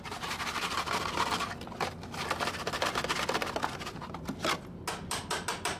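Rapid clattering and knocking of a Toyota Corolla's metal idle air control valve being shaken and knocked in a plastic tub of gasoline, done to knock carbon debris loose and free the sticking valve. A few separate, sharper knocks come near the end.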